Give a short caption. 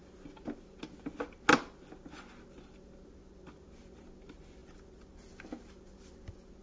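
Scattered clicks and knocks of hard plastic as the bagless Hoover WindTunnel's dust cup is handled and emptied into a plastic trash can, the vacuum switched off. The knocks are irregular, with a few louder ones.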